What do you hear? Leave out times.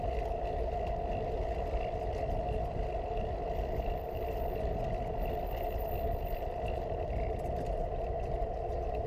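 Riding noise from a bicycle towing a cargo trailer on a road, picked up by a camera mounted on the bike: two sharp clicks as it moves off.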